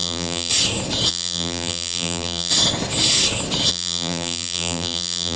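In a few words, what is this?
steam engine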